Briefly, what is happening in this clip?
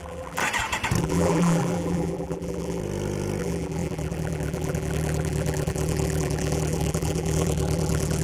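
Kawasaki ZX14R's inline-four engine starting through an Extremeblaster XBST slip-on dual exhaust, right pipe with its baffle removed and left pipe slash-capped over seven disks.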